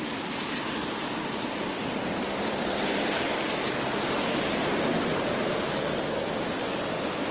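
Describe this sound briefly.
Road traffic passing on a wet road.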